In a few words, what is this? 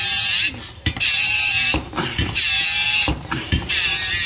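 fluid pump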